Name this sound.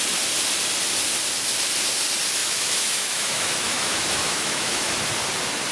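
waterfall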